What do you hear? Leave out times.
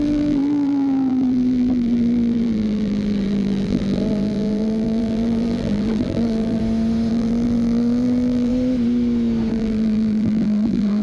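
Kawasaki ZX-6R 600 supersport inline-four engine under way.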